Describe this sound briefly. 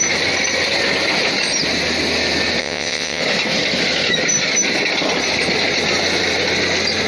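Crawler bulldozer at work: its diesel engine running steadily under load, with the steel tracks clanking and a wavering squeal now and then.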